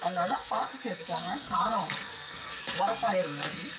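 Wooden spoon stirring vegetables in a sizzling steel cooking pot, with a few sharp knocks of the spoon against the pot. A voice talks over it.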